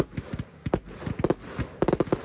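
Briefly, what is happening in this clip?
Aerial fireworks going off in quick succession.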